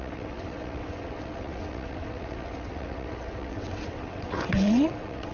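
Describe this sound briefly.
Glue stick rubbed over paper and paper pressed down by hand, faint over a steady low hum.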